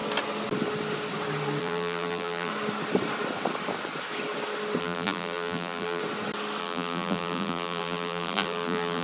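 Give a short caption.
A steady mechanical hum with two held tones, over which come scattered light clicks and taps of a metal square and pencil on pine segments.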